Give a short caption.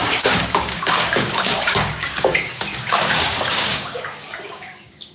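Water splashing hard in a bathtub as a kitten thrashes in it.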